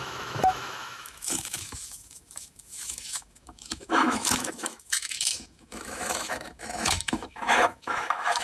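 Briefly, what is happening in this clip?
Hands working a small 3D-printed plastic part.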